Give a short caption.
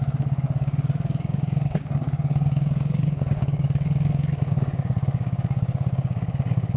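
Homebuilt tractor's engine running steadily while the tractor is driven slowly.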